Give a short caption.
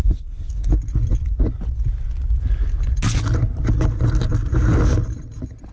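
Uneven low rumble of handling and movement on a body-worn camera's microphone, with scattered scrapes, clicks and rustles as a climber scrambles up steep ground, grabbing tree bark and rock with his hands.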